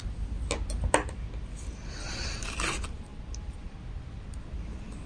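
Hands working yarn and a crochet hook: two light clicks about a second in, then a brief rustle near the middle.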